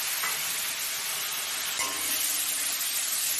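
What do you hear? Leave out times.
Ground black-cumin (kalojeere) spice paste frying in hot oil in a kadai, a steady sizzle as a spatula stirs it.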